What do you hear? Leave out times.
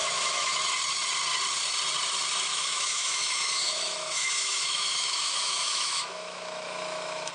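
Delta bandsaw running with a steady motor hum.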